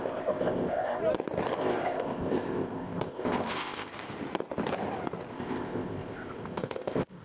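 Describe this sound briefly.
Fireworks going off overhead.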